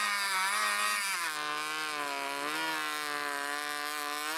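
The 500cc snowmobile engine of a snow-bike scooter running under throttle as it rides through powder. The engine note drops a little about a second in, holds, then climbs again near the end.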